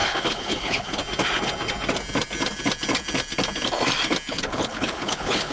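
Starter motor cranking the Mercury station wagon's big V8 in a steady, even rhythm without the engine catching: it turns over but does not fire, as a car that has sat for years and has no fuel reaching it.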